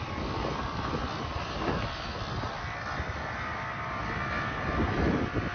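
Semi truck's diesel engine running steadily with the end-dump trailer's hydraulic hoist raised, while sand slides out of the tipped trailer. Wind buffets the microphone in gusts.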